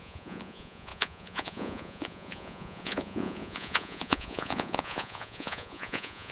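Irregular light clicks and jingles from an old Shiba Inu moving about on concrete: the metal clip of her collar and leash rattling and her claws tapping, coming thicker in the second half.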